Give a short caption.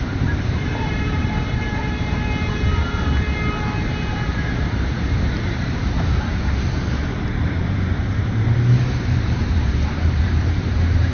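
Steady low outdoor rumble of wind on the microphone and distant traffic.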